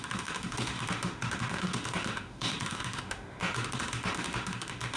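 Keychron C2 mechanical keyboard being typed on, a fast run of key clicks with two brief pauses midway.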